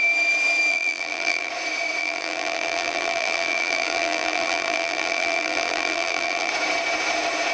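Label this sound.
metal lathe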